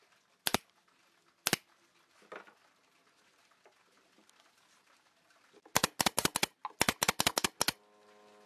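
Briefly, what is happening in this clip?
Sharp wooden clicks as the drawer of a pine cabinet is pressed and pushed shut.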